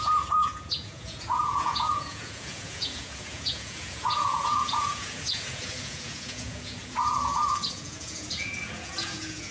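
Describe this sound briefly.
Caged zebra doves (perkutut) cooing in pulsed, rolling phrases.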